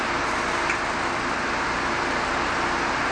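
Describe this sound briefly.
Inside a subway car standing at the platform before departure: a steady rush of air conditioning and onboard equipment, with a faint constant hum.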